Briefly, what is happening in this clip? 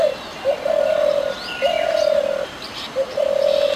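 Spotted dove cooing.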